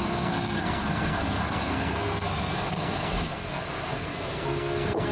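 Steady background noise, with a single sharp knock near the end.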